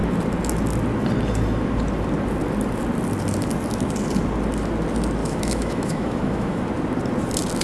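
Fingers picking at and peeling a paper band off a cigar: faint, scattered crinkles and scratches of paper.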